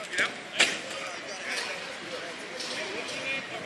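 Outdoor football practice: voices and shouts of players and coaches across the field, with three sharp smacks in the first second, the last the loudest.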